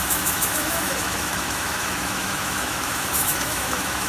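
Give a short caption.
Red tomato sauce simmering in a frying pan: steady bubbling with irregular small pops and crackles, over a steady low hum.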